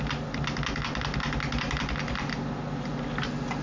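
Computer keyboard and mouse clicks: a quick flurry of keystrokes about half a second in, then a few scattered single clicks, over a low steady hum.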